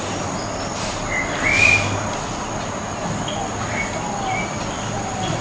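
A few short bird chirps, the loudest about one and a half seconds in, over a steady low hum and faint background noise.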